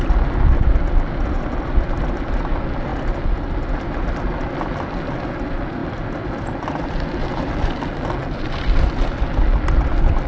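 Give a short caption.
Wind rushing over the microphone and tyre hiss on a wet road while riding an electric scooter, with heavier low wind buffets swelling several times.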